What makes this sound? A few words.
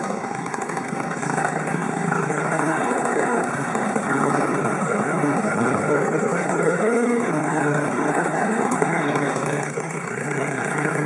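scooter engine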